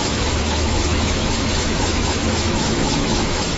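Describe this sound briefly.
Blue oil pastel rubbing and scratching on paper in quick back-and-forth shading strokes, over a steady low hum.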